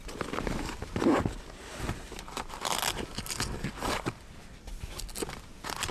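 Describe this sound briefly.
Nylon pouches and their contents being handled.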